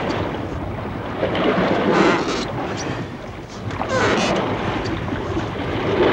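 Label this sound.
ocean waves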